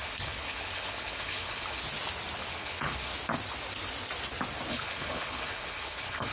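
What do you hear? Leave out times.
Stone roller being rolled and knocked on a flat stone grinding slab, crushing green chillies and shallots: scattered, irregular knocks and clicks.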